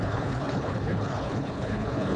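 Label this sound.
engine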